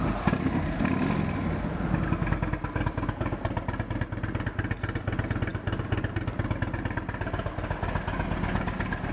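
2016 Indian Chief Vintage's 111-cubic-inch V-twin engine running just after being started, with a rapid, even firing beat. The exhaust is a little louder than a factory Indian's.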